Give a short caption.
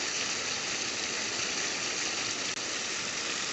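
Steady rush of water pouring over a rock spillway and churning into white water below.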